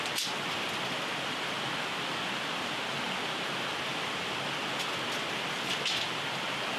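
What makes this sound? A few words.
noise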